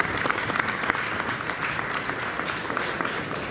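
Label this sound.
applause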